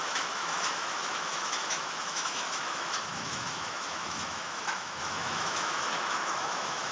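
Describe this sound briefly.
Heavy rain and hail in a steady downpour on roofs and yard, with frequent sharp ticks of individual impacts.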